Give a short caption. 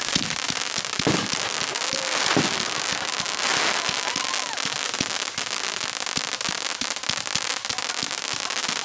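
WF Boom "Gold Dust" consumer firework cake firing.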